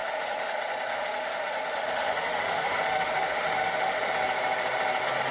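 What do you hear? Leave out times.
GT Power multi-function sound unit in a Tamiya King Hauler RC truck playing a simulated truck engine start: two short beeps, a pulsing starter sequence of about eleven beats.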